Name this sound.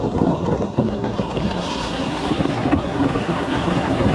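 ride-on toy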